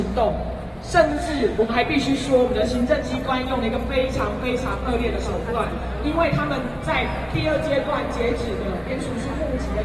Jinan Rd., Zhongzheng Dist. - Student activism
Walking through the site in protest, People and students occupied the Legislature Yuan